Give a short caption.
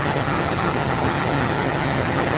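Steady rushing of whitewater river rapids, an even, unbroken roar with a strong low rumble.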